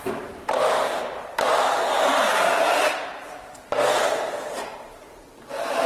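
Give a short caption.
Snap-off utility knife drawn along a metal spatula, slicing through wallpaper at a window reveal.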